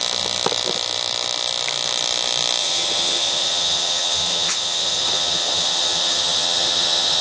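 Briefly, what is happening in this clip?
Ignition coil firing continuously through a spark plug wire into an inline spark gap tester: a steady, high-pitched rapid buzz of sparks snapping across the gap.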